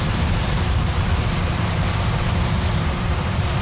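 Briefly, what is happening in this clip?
John Deere S670 combine running steadily: a constant deep engine rumble with a faint steady whine above it.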